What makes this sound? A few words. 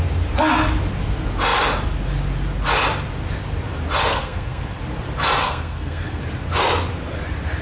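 breathing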